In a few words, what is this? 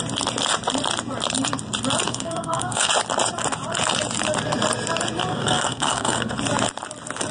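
card pack wrapper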